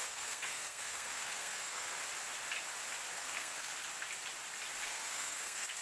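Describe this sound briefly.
Heavy hail pelting the porch roof overhead, a dense, steady clatter of hailstones with no letup.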